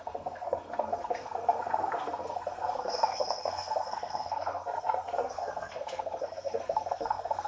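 Water bubbling steadily in a homemade plastic-bottle percolator bong as smoke is drawn through the perc during a long inhale.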